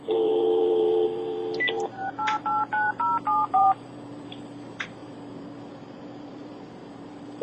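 Cordless home phone handset: a dial tone for about two seconds, then a quick run of about seven touch-tone beeps as the number is redialed, then a quiet line while the call goes through. A steady tone starts just before the end.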